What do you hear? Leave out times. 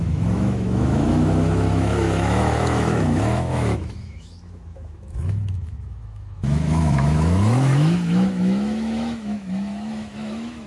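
Off-road 4x4 engines revving hard, the pitch repeatedly climbing and falling with the throttle, in several stretches that cut abruptly from one to the next.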